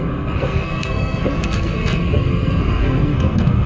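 A few light clicks and taps as a fish is handled and unhooked on a fishing kayak, over a steady background rumble and hiss.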